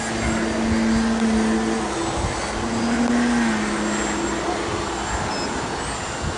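Engine of a radio-controlled trainer model airplane in flight, a faint steady hum that rises a little in pitch about halfway through, then settles lower and fades toward the end. A single sharp click comes just past three seconds in, and wind rumbles on the microphone.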